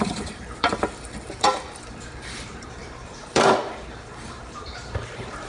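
Handling noise: a few sharp clacks and knocks of plastic containers and gear being handled, the loudest about three and a half seconds in.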